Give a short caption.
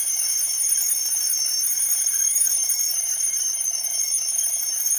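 Stovetop kettle whistling, one shrill steady tone that wavers slightly in pitch.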